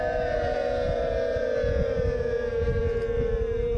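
A group of people yelling one long, held cheer together, several voices overlapping, the pitch slowly sinking.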